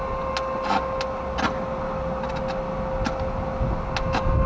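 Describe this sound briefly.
Stick welding on an office chair's steel column with a 2.5 mm electrode.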